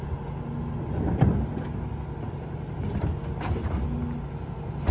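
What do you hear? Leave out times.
Peterbilt garbage truck with a New Way rear-loader body idling while recycling carts are tipped into its hopper, with a steady engine drone. Over it come repeated loud bangs of plastic carts against the hopper and the clatter of recyclables dropping in.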